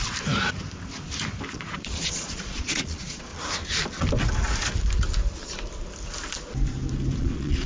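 Scattered light knocks, clicks and rustles of hands handling wooden poles and tying cord on a log wall, with a low rumble on the microphone in the second half.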